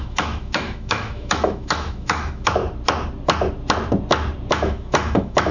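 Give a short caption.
Hammer tapping wooden window trim into place: a few scattered knocks and a short clatter.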